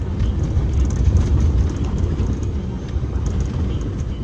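Steady low rumble of a car driving on a wet road, engine and tyres heard from inside the cabin.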